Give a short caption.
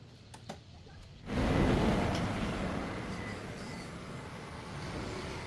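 Homemade radio-controlled hydraulic bulldozer model working.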